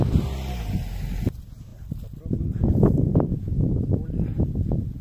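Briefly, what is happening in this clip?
Quad bike engine running at a low, steady idle.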